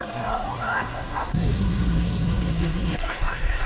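Voices talking, then a steady low engine hum, like an idling motor, that cuts in abruptly after about a second and a half and stops just as suddenly about a second and a half later. Voices come back near the end.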